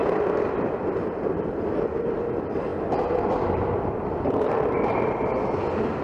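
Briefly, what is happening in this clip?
Ice hockey game sounds from close to the net: a steady scraping rush of skates on ice, with frequent sharp clacks of sticks and puck.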